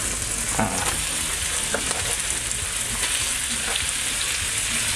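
Red chilies and garlic sizzling in oil in a wok as chopped raw chicken tenderloin goes in: a steady frying sizzle, broken by a few brief clicks.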